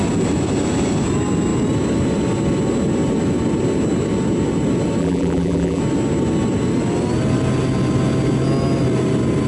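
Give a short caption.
Motor and propeller of a small radio-controlled airplane in flight, heard from a camera mounted on the plane, with a heavy rush of wind over the microphone. The motor's tone shifts with the throttle.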